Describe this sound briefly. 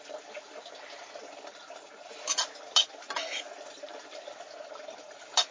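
Metal kitchen utensils clinking and knocking against pots and dishes.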